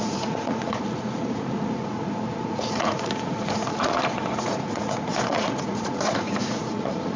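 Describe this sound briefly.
Cardboard figure box with a plastic window being handled and turned in the hands, giving irregular taps, clicks and light rustles over a steady background hum.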